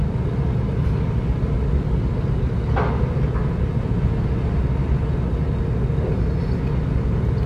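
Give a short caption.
Steady low mechanical rumble of harbour machinery and engines, with a strong low hum.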